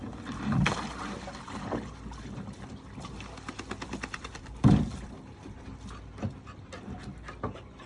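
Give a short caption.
A dog panting, broken by a few loud thumps and knocks.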